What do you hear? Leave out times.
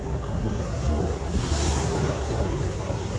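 Wind buffeting the microphone over the steady noise of busy street traffic.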